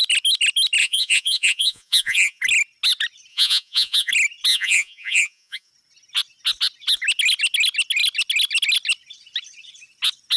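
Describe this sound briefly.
Sooty-headed bulbuls calling loudly and busily: rapid chattering phrases broken by fast trills, with short pauses, used as a lure call to draw in rival bulbuls. A thin steady high tone runs underneath.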